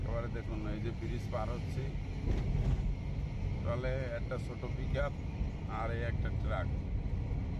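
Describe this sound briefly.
Steady engine and road rumble inside a moving ambulance's cabin, with voices talking over it at times.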